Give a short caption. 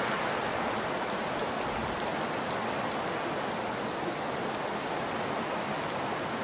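Steady rain ambience.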